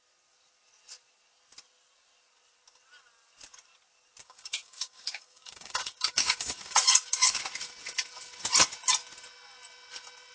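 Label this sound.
utility knife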